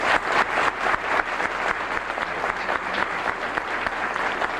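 An audience of seated guests applauding, many hands clapping together. The applause is loudest at the start and settles to a steady level after a couple of seconds.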